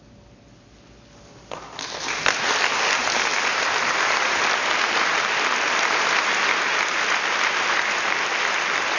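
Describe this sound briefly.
Concert audience applauding.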